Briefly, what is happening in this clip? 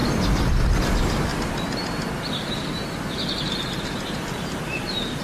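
Small birds chirping in short, high twitters over a steady outdoor background hiss.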